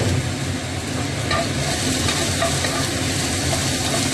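Fish frying in hot oil in a frying pan, a steady sizzle. A sharp knock comes right at the start, and later there are a few light taps of the spatula against the pan.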